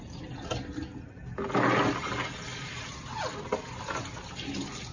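Water running and splashing in a kitchen sink as shell-on peanuts are washed, with a louder splash about two seconds in.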